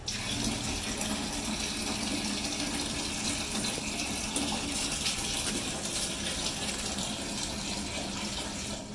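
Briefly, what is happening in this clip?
Steady rush of running water.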